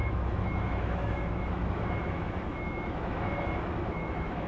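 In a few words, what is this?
reverse alarm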